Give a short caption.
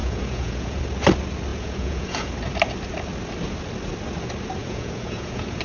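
A few small sharp clicks and taps of plastic cable connectors and wiring being handled and pressed onto a mini PC's motherboard.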